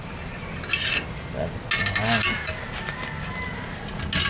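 Short sharp metallic clinks and taps as a steel chain sprocket and its hub bearing are handled: two about a second in, a cluster around two seconds in that holds the loudest knock, and two more near the end.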